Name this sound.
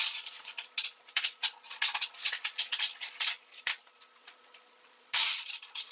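skittles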